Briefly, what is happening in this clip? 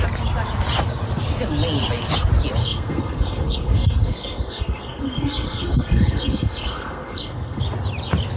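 Outdoor ambience of a backyard wiffle ball game: wind rumbling on the microphone in gusts, birds chirping, and kids' voices in the distance. A few sharp knocks break through.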